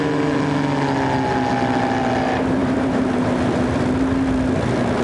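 Electric motor and propeller of an FPV glider spinning down as the throttle is cut: the motor whine falls steadily in pitch over about three seconds. After that a steady rush of air carries on as the glider glides with the motor off, with a faint steady hum.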